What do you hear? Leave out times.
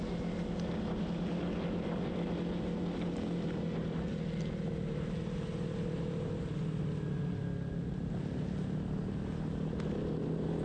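Honda PCX150 scooter's single-cylinder engine running steadily at riding speed, heard from on board over heavy wind rush on the microphone.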